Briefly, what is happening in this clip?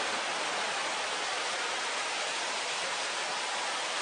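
The Rain Oculus whirlpool waterfall: a thick column of water draining from a swirling ceiling bowl and crashing into the pool below, a steady, unbroken rushing hiss.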